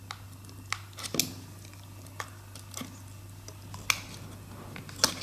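Scattered small clicks and scratches as fingers and a fingernail pry at the side port cover of a CAT S40 rugged phone, about seven in all, over a low steady hum.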